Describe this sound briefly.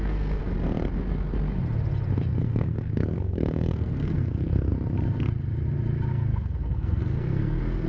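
Quad bike engine revving up and falling back again and again while riding over sand dunes, heard from on board, with some clattering.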